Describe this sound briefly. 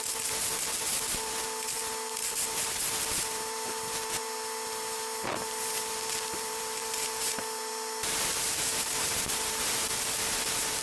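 Electric welding arc on steel crackling in stop-start bursts, over a steady electrical hum.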